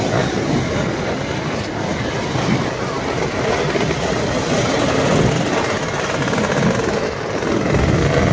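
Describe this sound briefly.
A pack of motocross bikes running together, engines idling and revving up and down in overlapping waves as the riders pull away in turn.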